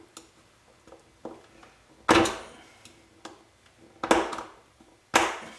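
A small screwdriver prying at the crimped tabs of a microwave turntable motor's steel casing: three sharp metal clicks, about two seconds apart, each with a short ring, and lighter ticks and scrapes between them.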